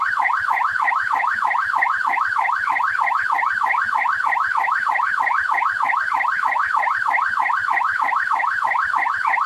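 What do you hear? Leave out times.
Australian police siren sounding continuously.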